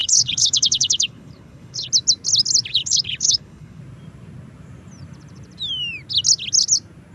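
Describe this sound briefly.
Yellow-fronted canary (Mozambique canary) singing.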